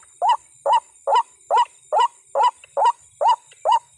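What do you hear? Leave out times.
White-breasted waterhen calls played back as a hunter's lure.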